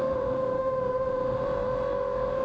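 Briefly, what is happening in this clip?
Brushless motors and propellers of a 285 mm carbon-frame FPV quadcopter, heard from its onboard camera: a steady whine with a rushing hiss beneath.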